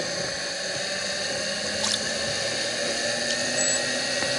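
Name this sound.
electric fishing reel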